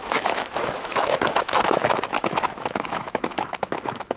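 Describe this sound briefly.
A horse galloping.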